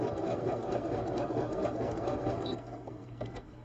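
Domestic electric sewing machine running fast as it stitches across a fabric quilt block, a rapid even run of needle strokes that stops about three seconds in.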